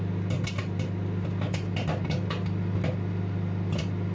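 Microwave oven humming steadily as popcorn kernels pop inside it: a dozen or so sharp, irregular pops, sometimes several close together.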